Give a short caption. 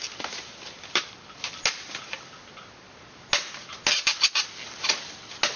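Machete chopping bamboo and vegetation.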